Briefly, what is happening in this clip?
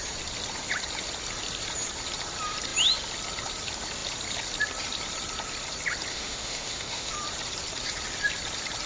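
Shallow water trickling steadily, with short bird chirps scattered throughout.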